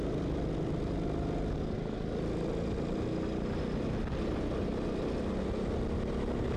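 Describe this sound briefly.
Kart engine running loud and steady at racing speed, heard from on board the kart as it laps the track.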